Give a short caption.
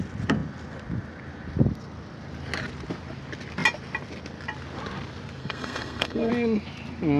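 Footsteps on asphalt and the scuffing and knocking of a handheld phone being carried, in irregular thumps.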